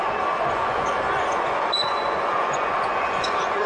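Basketball game ambience: a steady murmur of crowd noise, with faint court ticks and one short high squeak about two seconds in.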